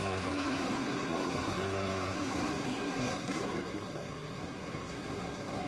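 Small two-stroke chainsaw engine running, its pitch sliding down over the first couple of seconds, rising and falling briefly again a little past halfway, then carrying on a bit lower and quieter.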